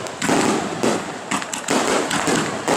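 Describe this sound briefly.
Aerial fireworks bursting overhead in quick succession: a dense run of bangs and crackling.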